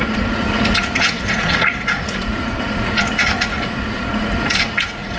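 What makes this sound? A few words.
oil pump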